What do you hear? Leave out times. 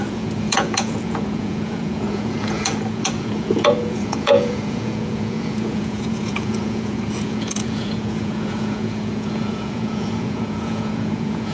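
Scattered sharp metallic clinks and clicks of a socket and wrench being worked onto the forklift engine's crankshaft pulley bolt.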